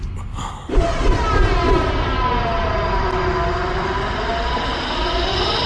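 A few knocks about a second in, then a long wailing tone of several pitches that dips slowly and rises again.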